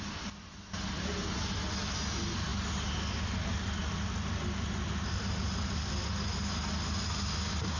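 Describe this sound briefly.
CO2 laser engraving machine running as it engraves glass.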